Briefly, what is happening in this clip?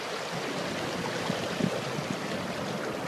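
Steady rushing wash of water against the hull of a tugboat under way.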